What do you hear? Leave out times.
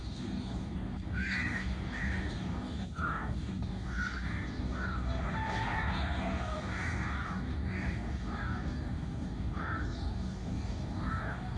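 Birds calling.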